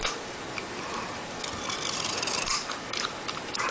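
A small piece of clear tape pulled from a handheld tape dispenser and cut off: a sharp click near the start, then a faint rasping and a second sharp click a little past halfway.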